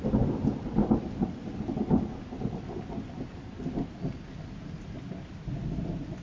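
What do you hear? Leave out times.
Loud thunder.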